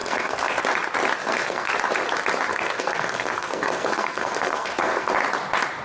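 Audience applauding: dense clapping that thins and dies away near the end.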